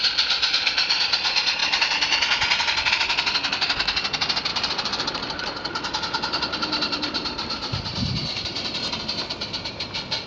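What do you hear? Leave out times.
A small live-steam garden-railway locomotive (16 mm scale on 45 mm gauge track) running with a train of bogie wagons.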